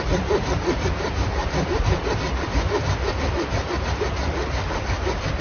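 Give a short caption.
Folding hand saw cutting into a tree's wood with steady back-and-forth strokes.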